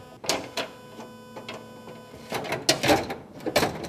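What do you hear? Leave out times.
A metal cabinet drawer being lined up and slid back onto its slides: irregular clicks, rattles and knocks of metal on metal.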